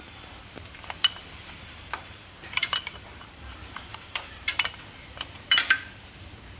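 Metal hand tools clinking as an oil filter puller is fitted around a spin-on oil filter under an SUV: scattered light clicks and clinks, then a brief ringing metallic clink near the end.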